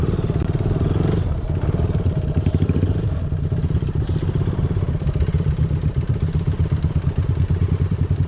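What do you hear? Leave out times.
A vehicle engine running steadily with a pulsing beat.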